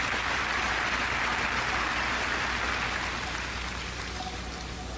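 Audience applauding in a hall, a noisy patter that swells over the first couple of seconds and then dies away.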